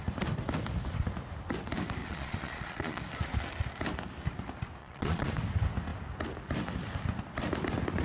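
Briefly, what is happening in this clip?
Aerial fireworks shells launching and bursting overhead: a fast, irregular series of sharp bangs with no pause, some coming in quick clusters.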